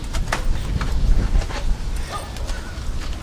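Cloth scrubbing a soapy truck chassis by hand, with irregular rubbing, scraping and small knocks over a low rumble.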